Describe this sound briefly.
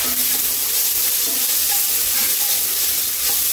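Grated carrot and vermicelli sizzling in ghee in a metal pot while being stirred and scraped with a silicone spatula.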